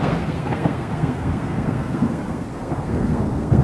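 A loud, deep thunder-like rumble, swelling again near the end.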